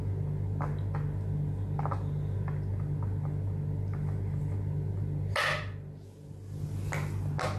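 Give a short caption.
Silicone pop-it fidget toy being pressed.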